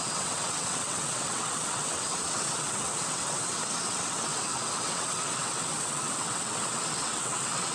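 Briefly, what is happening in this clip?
Cicadas singing in a dense summer chorus, a steady high buzzing that does not let up.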